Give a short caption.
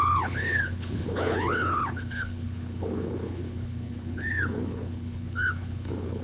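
One-week-old kittens mewing.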